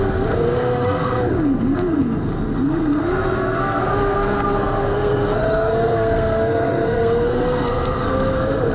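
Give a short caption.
On-board sound of a non-wing dirt sprint car's engine at racing speed.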